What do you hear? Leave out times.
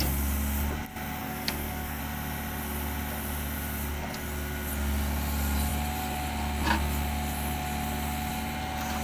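Doosan DX55 mini excavator's Yanmar 4TNV diesel engine running steadily while the machine digs.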